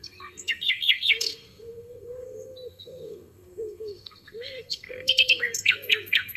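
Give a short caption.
Common nightingale singing.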